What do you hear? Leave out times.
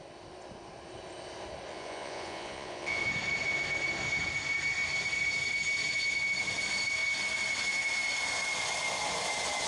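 Boeing 747-400 jet engines, first at low taxi thrust.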